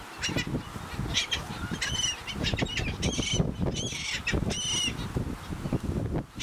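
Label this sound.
gull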